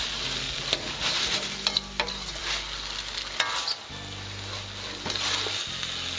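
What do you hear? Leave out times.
Spaghetti, chicken and sauce sizzling in a hot steel wok while a metal ladle stirs and tosses it, with frequent clinks and scrapes of the ladle against the wok. The sauce is cooking down and thickening.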